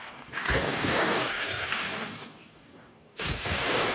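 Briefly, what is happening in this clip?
Small sea waves breaking and washing up a sandy shore.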